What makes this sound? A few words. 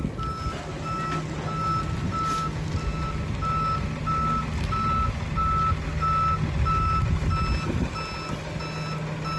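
backup alarm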